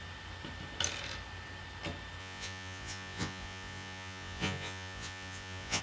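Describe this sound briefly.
Plastic K'nex rods and connectors clicking as they are handled and snapped together: about ten scattered, irregular clicks.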